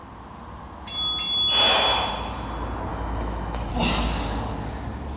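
A workout interval timer's ringing chime about a second in, marking the start of a work interval. It is followed by two heavy, breathy exhales as the exercise begins.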